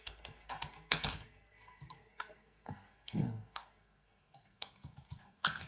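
Typing on a computer keyboard: irregular keystroke clicks, with a short pause a little past the middle.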